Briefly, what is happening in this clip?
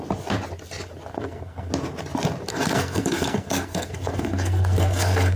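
Cardboard toy box being opened by hand: the seal slit with a thin blade.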